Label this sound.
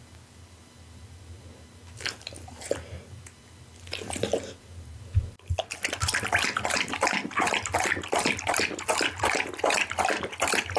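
dog lapping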